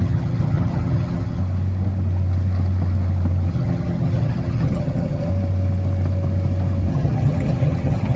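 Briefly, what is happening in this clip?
Hydraulic excavator's diesel engine running with a steady low drone as the machine crawls on its tracks through deep mud, with a faint thin whine that comes and goes.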